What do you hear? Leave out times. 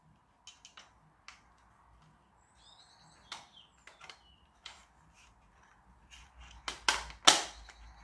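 Irregular sharp clicks and snaps of small plastic parts of a 1:16 scale radio-controlled tractor being handled and worked on.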